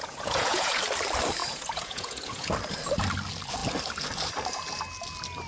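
Splashing in shallow river water as a caught fish is handled. It is loudest about half a second in, followed by smaller splashes and knocks.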